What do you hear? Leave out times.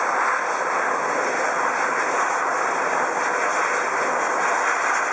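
Airbus A330-300's Rolls-Royce Trent 700 jet engines running at taxi power, a steady loud rush of jet noise.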